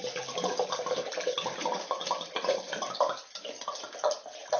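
Red wine pouring from an upturned 750 ml bottle into a blender jug over diced mango, the stream splashing and gurgling unevenly as the jug fills.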